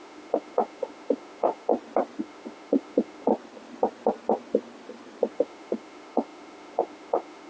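Dry-erase marker tapping and sketching short strokes on a whiteboard: a string of light, irregular knocks, about three a second, starting about half a second in and stopping shortly before the end.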